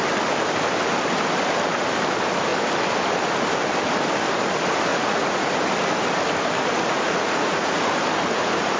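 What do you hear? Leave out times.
A small mountain-stream waterfall pouring into a pool: a steady, unbroken rush of water.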